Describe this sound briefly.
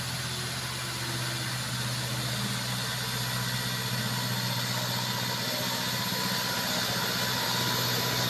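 Farm tractor towing a loaded oil-palm fruit truck up a muddy slope, its engine running at a steady pitch under load and growing steadily louder as it approaches.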